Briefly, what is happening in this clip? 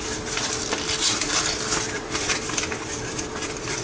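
A sheet of origami paper being folded and creased by hand.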